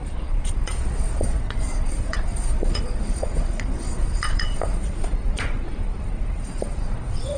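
A wooden rolling pin rolling out dough on a round rolling board, giving scattered light knocks and clicks, with a few short ringing clinks about four seconds in.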